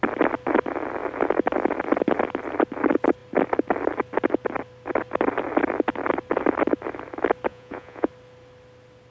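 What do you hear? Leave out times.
Crackling radio static on a narrow-band air-to-ground communications channel: a dense, irregular run of pops and hiss.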